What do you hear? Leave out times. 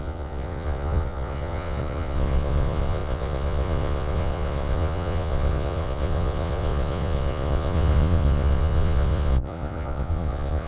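Diesel engine of a Case IH loader tractor running steadily.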